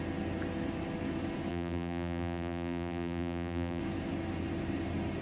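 Steady low hum with a faint hiss, a room and recording background with no voices; a faint tick near the end.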